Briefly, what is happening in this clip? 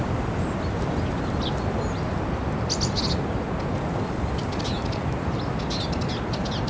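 Small birds chirping, short high calls scattered over a steady outdoor background hiss.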